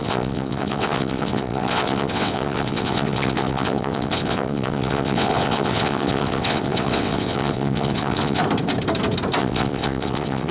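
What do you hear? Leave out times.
Rain falling steadily, a dense patter of many separate drop hits.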